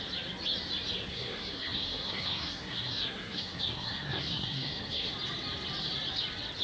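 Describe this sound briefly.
Dense, continuous chorus of many small birds chirping, high-pitched short notes overlapping with no break.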